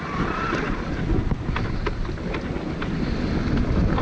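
Electric mountain bike rolling along a dirt forest track, heard from a helmet camera: steady low rumble of tyres and wind on the microphone, with a few light clicks and rattles from the bike.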